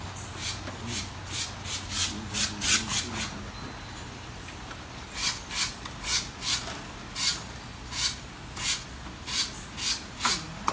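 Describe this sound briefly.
Carolina wrens squawking.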